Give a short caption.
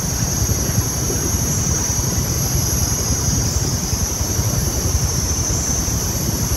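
Steady, high-pitched chorus of insects in two shrill unbroken bands, over a low steady rumble.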